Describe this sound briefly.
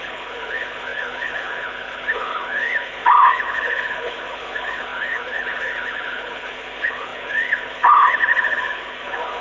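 Night-time wild animal calls.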